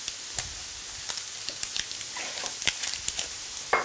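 Onions frying in butter in a pan: a steady sizzle with scattered crackles and pops. Near the end, a short knock as a steel measuring cup is set down on the table.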